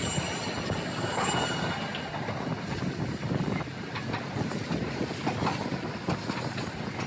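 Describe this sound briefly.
Hiroshima Electric Railway 3900-series articulated streetcar running past on curving street track, its wheels clicking rapidly over rail joints and points, with thin squeals from the wheels on the curve. The recording is sped up to double speed.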